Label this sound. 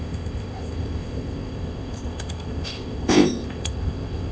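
breaker bar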